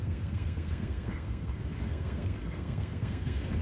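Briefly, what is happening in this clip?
Loaded coal train's gondola cars rolling past on the rails: a steady, loud low rumble of wheels on track, with occasional sharper clacks.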